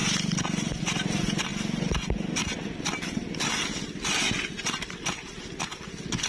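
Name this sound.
digging tool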